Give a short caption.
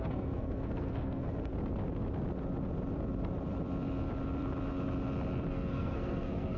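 Motorboat engine running steadily under way.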